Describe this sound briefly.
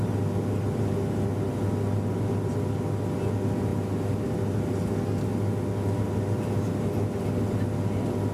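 Steady drone of a Bombardier Q400's turboprop engines and propellers heard inside the cabin on approach with the landing gear down: a strong low propeller hum with steady higher tones above it, unchanging throughout.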